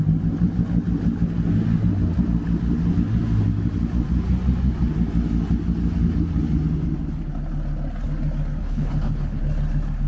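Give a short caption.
Off-road 4x4's engine revving hard under load in deep mud and water.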